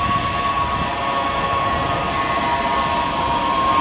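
Bombardier Talent 2 electric multiple unit (DB class 442) passing close by, a steady rumble of its wheels on the track with a steady high whine over it.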